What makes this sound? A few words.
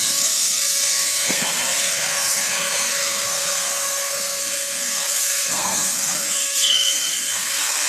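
hiss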